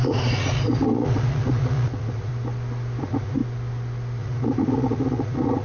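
Steady low hum of background recording noise, stepping down slightly in level about one and a half seconds in, with a few faint, short soft sounds scattered through it.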